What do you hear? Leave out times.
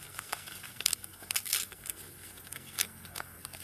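Fresh rolled-up banana leaves being pulled open and torn by hand: irregular crisp crackles and rips of the leaf blades.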